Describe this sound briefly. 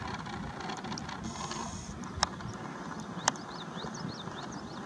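Steady outdoor background noise with a low rumble, broken by a few sharp clicks.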